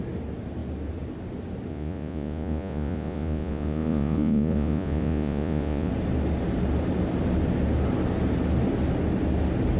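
Low, steady background rumble, growing slightly louder through the second half, with one short low sound about four and a half seconds in.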